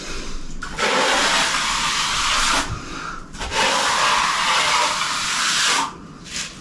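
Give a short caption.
A trowel scraping and spreading wet cement render over a wall.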